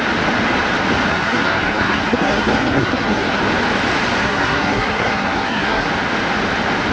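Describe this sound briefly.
A car driving along, with steady road and tyre noise and engine hum.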